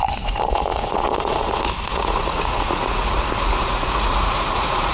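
Prosecco poured from the bottle into a glass flute: an uneven splashing pour over the first couple of seconds, settling into a steady fizzing hiss as the foam rises in the glass.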